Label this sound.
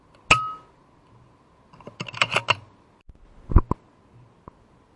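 air rifle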